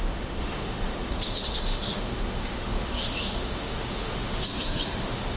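A small bird chirping: three quick runs of short, high chirps, about one and a half, three, and four and a half seconds in, over a steady low hum.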